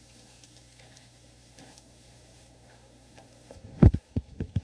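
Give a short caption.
Rice frying with a faint sizzle in a nonstick frying pan, with light scattered taps of chopsticks stirring it against the pan.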